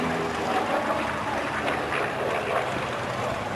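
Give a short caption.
Chance Vought Corsair's Pratt & Whitney R-2800 radial piston engine droning steadily as the fighter flies its display.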